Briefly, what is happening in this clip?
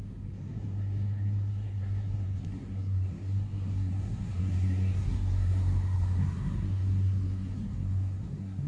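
City street traffic.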